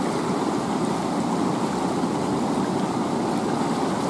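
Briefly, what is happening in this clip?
Fast-flowing river current rushing over rocks: a steady, even rush of water.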